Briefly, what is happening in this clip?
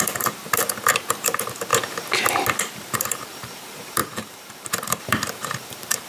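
Steel hook pick clicking and scraping against the pin stacks of a CES euro profile cylinder held under a tension wrench.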